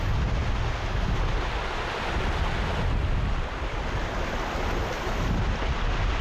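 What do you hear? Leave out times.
Wind buffeting the microphone in gusts, over the steady rush of a small mountain stream cascading down over rocks.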